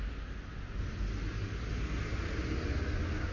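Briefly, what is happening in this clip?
Outdoor city ambience: a steady low rumble of road traffic.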